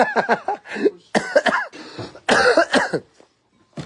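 A person coughing, in three bouts with short pauses between.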